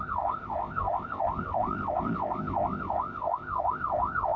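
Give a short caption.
Emergency vehicle siren on a rapid yelp, its pitch sweeping quickly up and down without a break, heard from inside the cab of a Red Cross vehicle. Engine and road noise run underneath.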